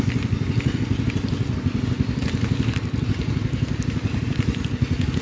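Water poured from a plastic bottle, splashing onto hands and the ground in a light patter, over a steady low rumble.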